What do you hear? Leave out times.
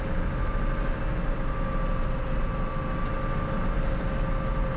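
Tractor engine running steadily under light load, heard from inside the cab, with a constant whine from the drivetrain over the rumble as it drives along a farm track.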